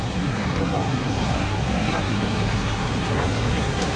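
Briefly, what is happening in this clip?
Electric trams running on their rails.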